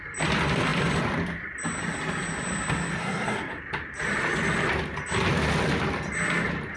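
LESU 1/14 DT60 RC hydraulic crawler dozer driving and turning: the mechanical whirring and clatter of its drive and tracks comes in several spurts, over a steady high whine.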